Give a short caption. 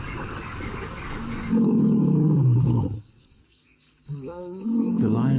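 River rapids rushing steadily.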